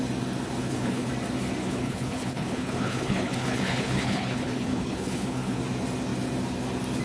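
Steady low hum of a machine running, with a faint rustle of cotton yarn being drawn through by a crochet hook about two and a half to three and a half seconds in.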